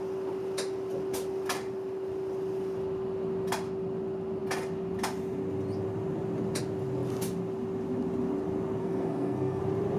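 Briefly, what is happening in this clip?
Inside a city bus: the engine running in slow traffic under a steady, constant hum, with scattered sharp rattling clicks from the cabin.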